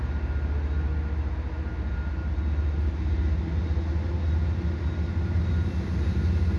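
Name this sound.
freight train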